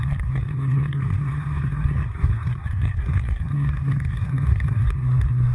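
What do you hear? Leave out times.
Yamaha FJR1300's inline-four engine running steadily while riding, overlaid with constant clicking and rattling from the camera mount shaking on the front fairing.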